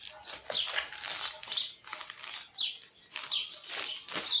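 Plastic food packaging crinkling and rustling as packs of flour are handled and pulled from a bag, with a few sharp clicks and short high chirps scattered through.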